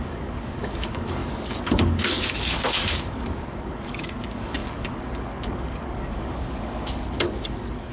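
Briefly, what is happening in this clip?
Handling noise of hands working a rubber rear-window gasket out of a pickup cab: scattered light clicks and taps over a steady background.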